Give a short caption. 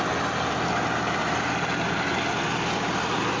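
Massey Ferguson 1035 DI tractor's three-cylinder diesel engine running steadily as the tractor is driven slowly with a trailer hitched behind.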